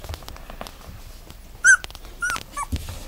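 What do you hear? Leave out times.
Two-week-old border collie puppies squeaking.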